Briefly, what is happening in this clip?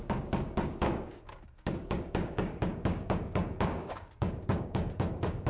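Hammer rapidly striking the metal head flashing of a skylight, beating down its upturned lip.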